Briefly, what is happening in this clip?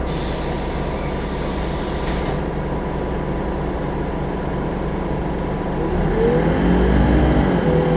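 City bus diesel engine heard from inside the cabin.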